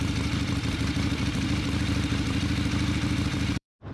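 Harley-Davidson V-twin motorcycle engine idling steadily just after starting, its idle turned up a little by hand because the choke is wired open. Near the end the sound breaks off suddenly to the quieter sound of the bike being ridden.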